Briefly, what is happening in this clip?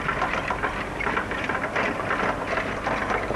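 A single horse trotting in harness and pulling a carriage over grass: an irregular patter of hoofbeats mixed with carriage rattle.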